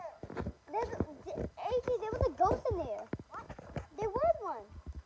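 A young girl's voice making wordless vocal sounds that rise and fall in pitch, mixed with sharp clicks and knocks.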